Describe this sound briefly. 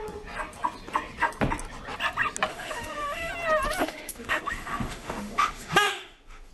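Dog vocalising.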